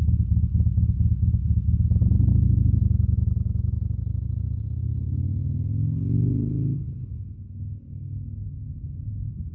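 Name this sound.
motorcycle exhaust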